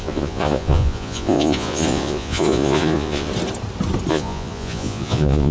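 Handling noise in a car: scattered light clicks, taps and rattles with keys jangling, and a louder rustle about five and a half seconds in.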